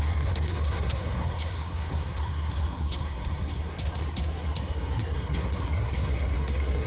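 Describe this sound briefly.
GE AC44i diesel-electric locomotives rolling slowly past while switching freight wagons. The diesel engines give a low, throbbing rumble, with many short clicks from the wheels on the rails.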